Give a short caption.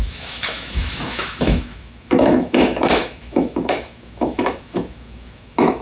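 Screws being hand-tightened through the plastic base plate of a Google Nest Thermostat E into the wall: irregular short clicks, scrapes and taps of the screwdriver and hand against the plate.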